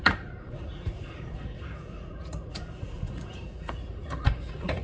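Scattered clicks and taps from handling a plastic ketchup squeeze bottle, its cap being worked, with the loudest sharp click just after the start.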